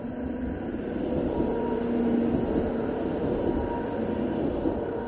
Soundscapes > Urban
Passing Tram 11
field-recording, outside, street, traffic, tram, trolley